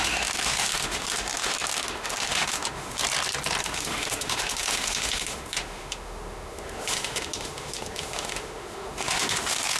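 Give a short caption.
Brandy-marinated pork neck steaks sizzling and crackling in a hot frying pan, in three spells.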